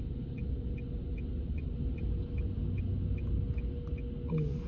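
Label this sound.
turn signal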